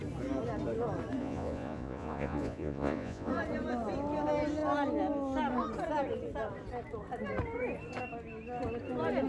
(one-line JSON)
{"title": "Largo Feira, Portugal - Feira de Vale de Açores", "date": "2021-08-05 07:09:00", "description": "Percorremos a feira de Vale de Açores e ouvem-se sons: a música, as conversas e tudo misturado num burburinho.", "latitude": "40.39", "longitude": "-8.24", "altitude": "113", "timezone": "Europe/Lisbon"}